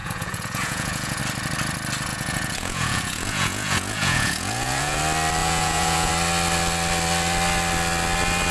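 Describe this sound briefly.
Robin four-stroke brush cutter engine idling.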